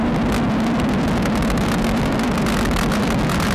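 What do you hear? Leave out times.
Steady wind rush and rumble on a bike-mounted action camera's microphone while riding a road bike, with tyre noise on asphalt underneath.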